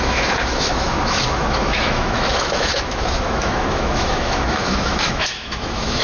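Paper and a leather-bound journal being handled over a wooden box: soft rustles and light, irregular taps and clicks, over a steady low hum.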